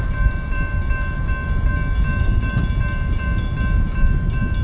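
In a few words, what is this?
crossing bell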